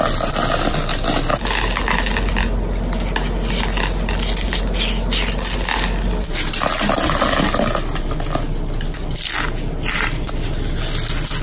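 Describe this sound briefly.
Hands crushing and crumbling a dried, crunchy slab of dyed powder: irregular crunches and crackles as pieces break apart and powder falls onto a wire rack.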